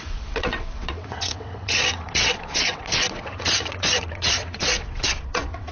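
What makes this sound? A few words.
ratchet wrench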